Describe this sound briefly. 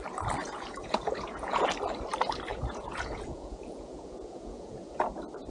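Kayak paddle strokes on calm water: blades dipping and pulling, with splashing, gurgling and dripping in two bouts of several strokes and a short lull between.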